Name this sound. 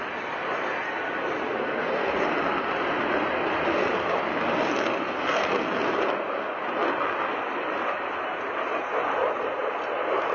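jet engine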